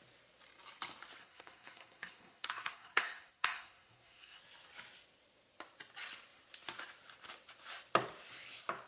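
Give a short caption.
Plastic Blu-ray cases, a paper booklet and a cardboard slipcase being handled: a run of irregular taps, clicks and short rustles.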